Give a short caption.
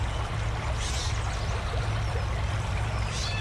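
Steady outdoor ambient noise: an even rushing sound over a low hum.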